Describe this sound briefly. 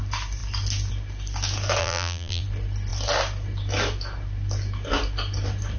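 Crunching bites into crispy battered fried chicken and chewing.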